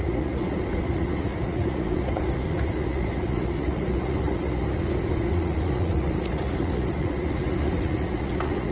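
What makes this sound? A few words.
boiling water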